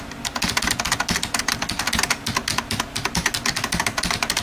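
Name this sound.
keyboard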